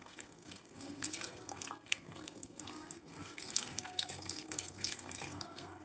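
Thin sour-cream sauce, thinned with water, being spooned and then poured from a small saucepan over stuffed vegetables in a pot: faint, intermittent trickling and splashing of liquid.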